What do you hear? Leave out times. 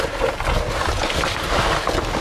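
A caver's oversuit and kit rustling, scraping and knocking irregularly against rock while crawling through a tight squeeze.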